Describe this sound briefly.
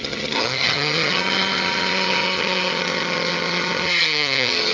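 Mitsubishi TL23 two-stroke brushcutter engine running on a test start.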